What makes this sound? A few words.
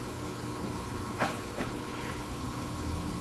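machinery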